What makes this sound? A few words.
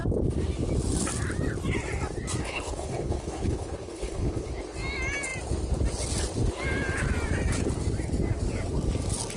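footsteps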